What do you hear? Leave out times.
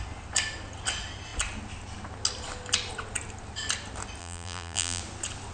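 Close-miked chewing of a mouthful of fish curry and rice.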